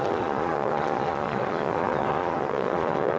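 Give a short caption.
A steady outdoor background rumble with no clear rhythm or change, running under the pause in the reading.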